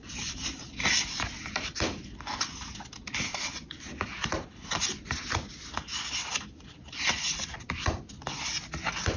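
Thick matte tarot cards being slid one by one off the top of a deck and set down on a wooden table: soft rubbing of card on card, with light taps at irregular intervals as cards land.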